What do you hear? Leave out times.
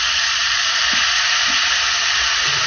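Coca-Cola poured from a can into a glass mug of ice.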